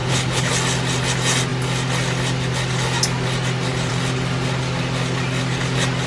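Korean zebra roller blind being lowered by its pull cord, with faint scattered clicks of the cord and roller, over a steady low mechanical hum.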